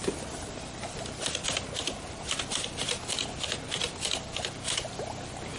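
Keystrokes on a computer keyboard: a run of irregular sharp clacks, several a second, starting about one and a half seconds in and stopping about a second before the end.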